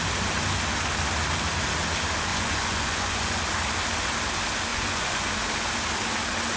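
Pond fountain spraying a tall plume of water that falls back onto the pond surface, making a steady splashing hiss.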